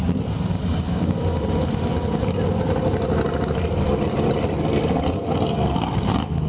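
Small engines of a group of racing lawn mowers running as they circle the dirt track, with one mower passing close near the end.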